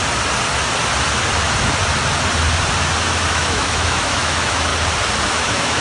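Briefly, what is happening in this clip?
Water cascading steadily down the granite walls of the 9/11 Memorial's reflecting pools, a constant waterfall rush.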